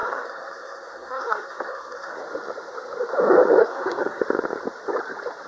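Sea water sloshing and splashing close to the microphone at the water's surface, loudest about three seconds in.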